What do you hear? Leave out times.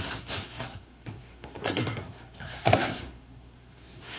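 Cardboard box handled on a wooden table: scattered rubs and light knocks.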